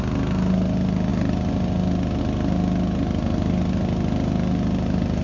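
A Murray riding lawn mower's 15.5 hp Briggs & Stratton overhead-valve engine running steadily at an even speed as the mower is driven across the grass.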